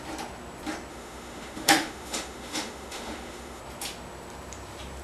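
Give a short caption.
Handling of a PC case's side panel.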